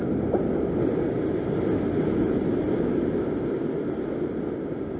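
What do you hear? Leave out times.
Heavy ocean surf breaking and washing over a rock ledge, mixed with wind buffeting the microphone; the noise rises and eases slowly as the waves come in.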